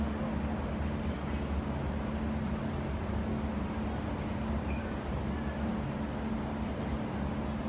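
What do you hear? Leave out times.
Steady low mechanical hum of an underground metro platform, with a few constant low tones over a broad rumble.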